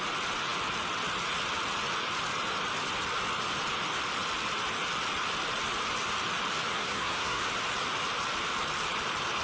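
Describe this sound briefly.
Ares I five-segment solid rocket booster in a static test firing, mid-burn, its exhaust making a loud, steady rushing noise that does not change.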